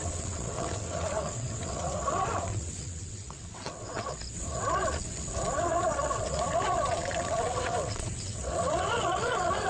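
Electric motor and gear train of an RGT EX86100 V2 RC crawler whining under load as it climbs over rocks, the pitch wavering rapidly up and down with the throttle. The whine drops away for about a second around two and a half seconds in and briefly again near the end, over a steady low rumble.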